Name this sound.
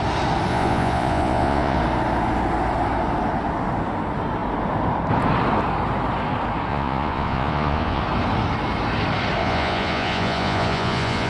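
jet airliner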